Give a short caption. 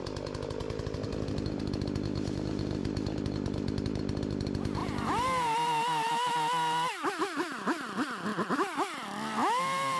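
Gas chainsaw revving and cutting into fallen timber, its pitch rising and sagging as it loads up in the cuts. It comes in several short stretches.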